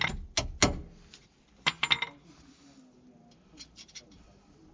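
Hammer blows on the steel front suspension of a car: a quick run of sharp metallic knocks in the first couple of seconds, then a few light metal clicks as parts are handled.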